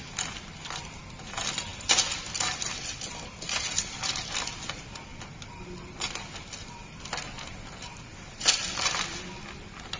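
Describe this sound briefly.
Light metal leg chain on a yellow-crested cockatoo clinking and jangling in a run of short jingles as the bird shifts its feet on a wooden chair back.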